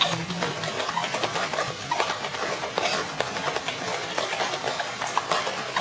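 A macaque's short squeals and cries, repeated in scattered brief calls, with a cluster of squeaks near the end.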